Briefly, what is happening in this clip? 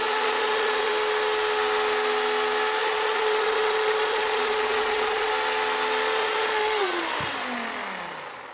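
Worx corded electric chainsaw running.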